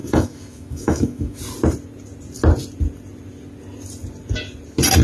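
Kitchen knife dicing boiled sweet potato on a plastic cutting board: about six sharp knocks of the blade striking the board, unevenly spaced, then a brief denser noise near the end.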